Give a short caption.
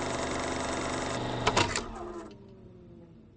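Old film projector running with a steady hiss and hum and two sharp clicks.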